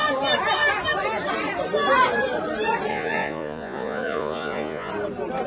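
Crowd chatter: several voices talking over one another at close range, some in Arabic.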